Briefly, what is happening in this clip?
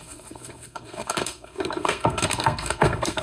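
Handling noises.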